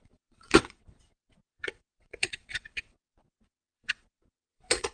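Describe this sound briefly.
Small clicks and taps of a screwdriver and fingers working on a computer circuit board, coming singly and in irregular little clusters.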